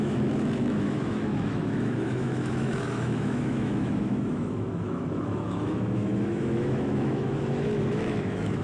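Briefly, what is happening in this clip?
Several BriSCA F1 stock cars' V8 engines racing together, their pitches rising and falling as they accelerate and lift round the oval.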